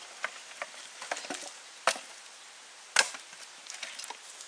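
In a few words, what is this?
chopping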